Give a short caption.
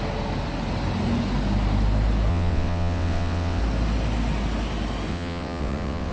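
Road traffic on a jammed city highway: a steady din of slow-moving and idling cars, buses and trucks, rising and falling in level as vehicles move past.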